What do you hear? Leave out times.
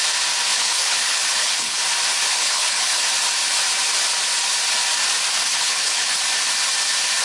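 Grain cart's unloading auger running, pouring soybeans into a semi's grain trailer: a loud, steady hiss of flowing beans with faint steady whining tones from the machinery.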